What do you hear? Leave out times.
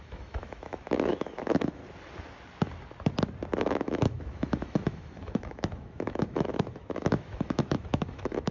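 Aerial fireworks display.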